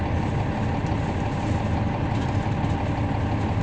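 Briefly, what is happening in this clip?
Cummins ISL9 diesel engine of a NABI 40-SFW transit bus, heard from on board, running steadily at an unchanging pitch, with a few faint clicks and rattles.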